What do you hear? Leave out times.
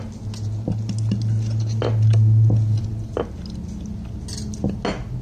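A serrated knife and fork clinking and scraping against a ceramic plate while cutting chicken, with about a dozen sharp clinks.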